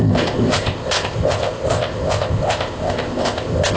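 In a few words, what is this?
skipping rope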